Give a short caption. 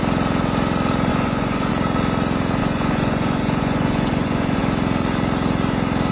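Two-wheel walking tractor's diesel engine running steadily, belt-driving a homemade circular saw bench.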